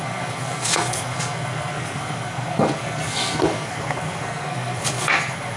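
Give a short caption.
Knife chopping on a cutting board over a steady low hum.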